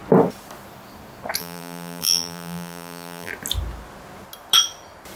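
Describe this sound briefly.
Silicone spatula working a cream cheese mixture in a glass mixing bowl: a handful of separate soft knocks and squishes.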